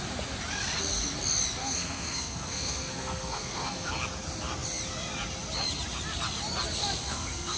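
Many birds calling at once, with many short, high chirps overlapping.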